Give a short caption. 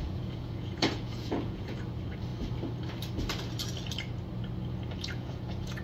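A man chewing a mouthful of Kinder chocolate eggs, eaten two at once. Faint mouth clicks and smacks.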